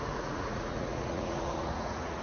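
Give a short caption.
Road traffic noise: a passing vehicle's steady rush that swells, holds.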